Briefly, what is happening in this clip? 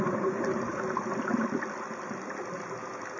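Exhaled bubbles from a scuba diver's regulator, heard underwater.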